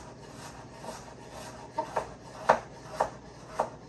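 Knife chopping on a cutting board: a handful of sharp, unevenly spaced chops, the loudest a little after halfway.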